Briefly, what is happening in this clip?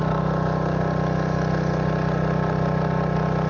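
A small engine running steadily, with an even, unchanging drone.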